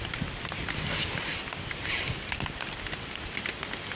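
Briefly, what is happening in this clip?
Small campfire of split wood crackling, with irregular sharp pops and snaps as the damp outer wood dries in the flames.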